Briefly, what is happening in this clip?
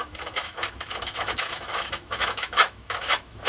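Electrical wires being handled inside a metal breaker panel.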